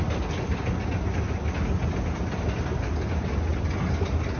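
Escalator running, a steady low rumble under a haze of mechanical noise.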